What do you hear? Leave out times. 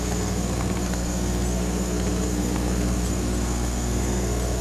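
Steady electrical mains hum with a layer of hiss, at a low, even level.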